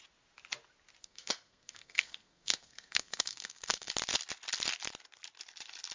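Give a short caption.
Foil Yu-Gi-Oh booster pack wrapper crinkling and tearing as it is torn open by hand.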